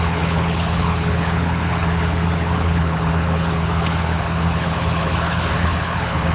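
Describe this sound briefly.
Bobcat skid steer engine running steadily under load, a constant hum, while it drives a quick-attach rotary brush cutter through grass and undergrowth.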